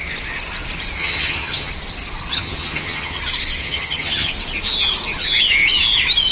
in the morning, Various bird tweets, birds sound, Fly sound, Chicken roar
Binaural recordings, Sony PCM D100+ Soundman OKM II
Taitung County, Taiwan, 14 April 2018, 07:47